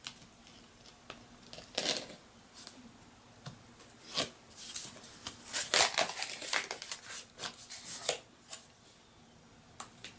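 Packing tape on a cardboard box being cut with a small blade, giving scratchy slitting strokes and cardboard scraping and rustling. The strokes come in a dense run from about halfway through.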